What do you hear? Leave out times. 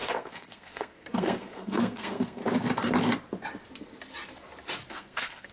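Dry heather twigs of a broom bundle crackling and rustling as the bundle is handled and bound.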